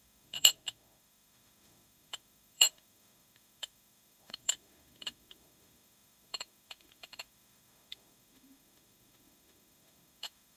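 Sharp, irregular clicks and clinks of a small metal combustion chamber being set down and handled on a glass plate, about twenty in all, the loudest two near the start.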